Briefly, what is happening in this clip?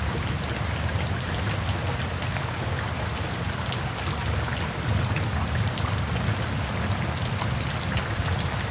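Steady rain falling, with many separate drops ticking over a low, even rumble.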